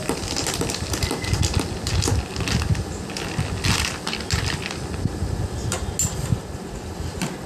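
Metal spoon stirring ice cubes in a glass of iced soda, with irregular clinks and clicks of spoon and ice against the glass.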